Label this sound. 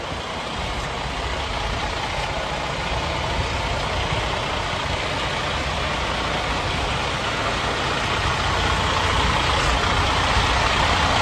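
truck engine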